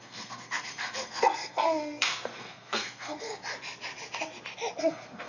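Baby drinking from a plastic cup held to his mouth, breathing noisily and making short squeaky vocal sounds into it, with many short clicks and taps throughout.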